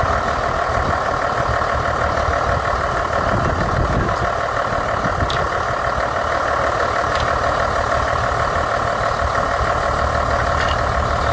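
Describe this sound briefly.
Heavy diesel engine idling steadily, an unbroken engine drone with a low rumble underneath.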